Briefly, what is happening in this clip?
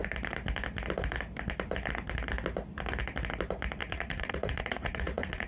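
Fast, continuous typing on a mechanical keyboard fitted with Mintcaps BCP switches: a dense stream of key clacks with a few brief pauses.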